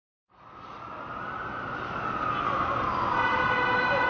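An emergency vehicle siren wailing slowly, its pitch sliding down and back up, over the steady noise of city street traffic. It fades in about half a second in and keeps getting louder.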